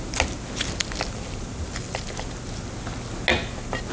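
Cooked chicken meat being pulled off the carcass by hand on a wooden cutting board: faint soft ticks and squishes, then one sharp knock on the board about three and a half seconds in.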